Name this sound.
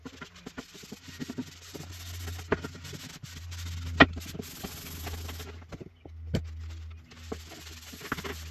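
handling noise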